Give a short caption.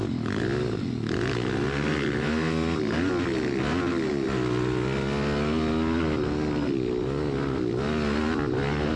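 Pit bike engine running under load on a dirt trail, its revs rising and falling continuously as the throttle works.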